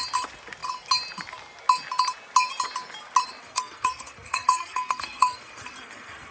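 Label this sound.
cowbell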